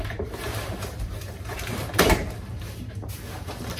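Large cardboard box being handled: a thump at the start, then rustling and scraping of the cardboard, with one louder burst of handling noise about two seconds in.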